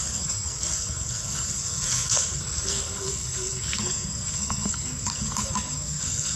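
Steady high-pitched drone of insects such as crickets or cicadas, with a few sharp clicks, two close together about five and a half seconds in.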